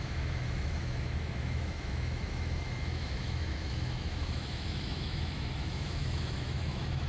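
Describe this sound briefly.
Semi truck's diesel engine idling with a steady low rumble.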